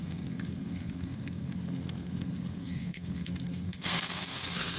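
Rustling of grass and dry rice stubble underfoot over a low steady hum. A few sharp snaps come about three seconds in, and then the rustling hiss grows louder.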